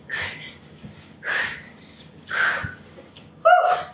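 A woman breathing hard through a fast bodyweight HIIT exercise: three sharp exhalations about a second apart, then a short, louder voiced grunt-like sound near the end.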